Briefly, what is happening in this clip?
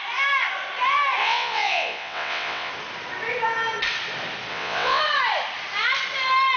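Rink spectators shouting and cheering over each other in high-pitched, rising-and-falling yells.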